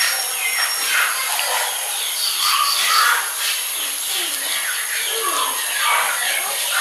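Birds chirping busily in the background, many short calls overlapping.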